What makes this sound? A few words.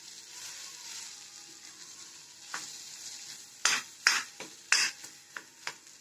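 frying food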